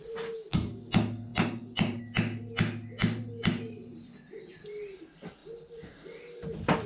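Hammer striking metal: eight blows in a steady run, about two and a half a second, each leaving a short low ring. Two more blows come near the end.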